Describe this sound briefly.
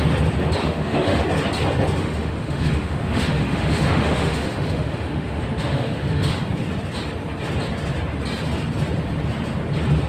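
Freight train of loaded steel-coil flat wagons rolling past on the adjacent track: a steady rumble of wagon wheels on rail, with repeated clicks and clatter over rail joints.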